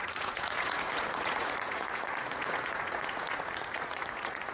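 An audience applauding, the clapping starting suddenly and holding steady, easing off slightly near the end.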